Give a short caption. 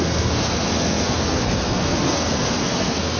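Steady rush of sea and wind, waves washing against a rock breakwater, with a low rumble underneath.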